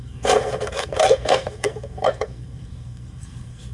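Loose diecast toy cars clicking and clattering as they are handled, set down and picked up. There is a sharp click at the start, then a run of clinks and knocks for about two seconds.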